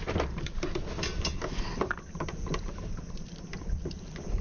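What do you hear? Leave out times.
Steady low rumble of a running boat engine with wind on the microphone, and scattered clicks and taps as metal pliers work a lure free from a hooked fish's mouth.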